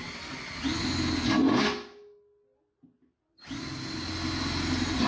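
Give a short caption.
Cordless drill boring two quarter-inch holes, one after the other, through the wall of a metal turkey fryer pot.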